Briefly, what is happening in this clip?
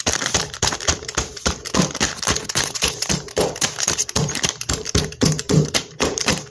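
Persimmons being squashed by hand inside a plastic zip-top bag: rapid, irregular crackling and clicking of the plastic as it is pressed and kneaded.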